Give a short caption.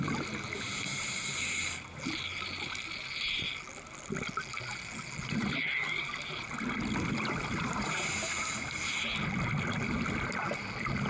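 Scuba diver breathing through a regulator.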